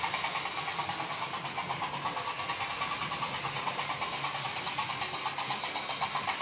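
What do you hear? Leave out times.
Model locomotive 6201 Princess Elizabeth running steadily on track. Its motor buzzes and its wheels run on the rails, with a fast, even chopping from the piston unit in its tender.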